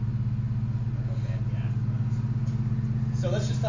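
A steady low hum with a fast, even pulse, and faint voices near the end.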